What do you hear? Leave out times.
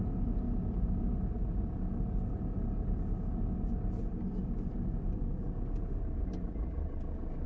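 Car driving along a city street, heard from inside: a steady low rumble of engine and road noise.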